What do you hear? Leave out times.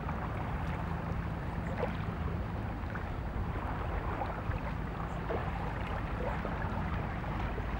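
Calm sea water lapping and trickling gently at the shore in small irregular splashes, over a low steady hum.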